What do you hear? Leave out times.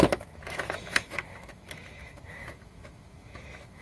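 Scattered clicks and knocks of a transistor portable radio being handled and set down.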